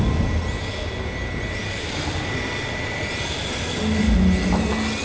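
Electric motor of a 1:10 scale RC drift truck whining as it drifts, rising in pitch twice, about two and four seconds in, over a steady high tone.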